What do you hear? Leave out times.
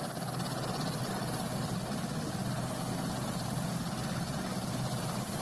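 RAF Westland Sea King helicopter's twin turboshaft engines and rotors running steadily while it sits on the ground with its rotors turning.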